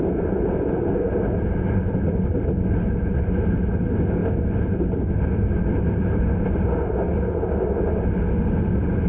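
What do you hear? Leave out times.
Hankyu 9300 series electric train (Toyo IGBT-VVVF drive) running at steady speed, heard from inside the passenger car. The wheels rumble on the rails with a steady hum, and there are no marked changes in pitch or level.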